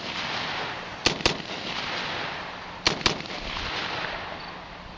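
Palmetto State Armory AR-15 with a Jerry Miculek compensator firing .223/5.56 in two quick double taps, about a second in and again about three seconds in. Each pair of sharp reports is followed by an echo that fades over about a second.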